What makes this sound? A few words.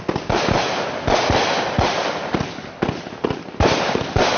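fireworks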